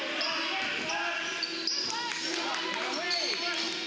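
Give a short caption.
Live basketball play on a hardwood court in an echoing gym: the ball bouncing, sneakers squeaking in short high chirps, and players and spectators calling out, over a steady low hum.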